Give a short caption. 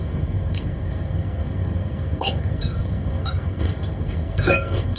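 Metal spoon clinking against a ceramic bowl while eating: about half a dozen short, sharp clinks at irregular intervals, with a faint steady hum between them.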